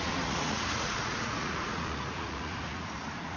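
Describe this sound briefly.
Steady road traffic noise.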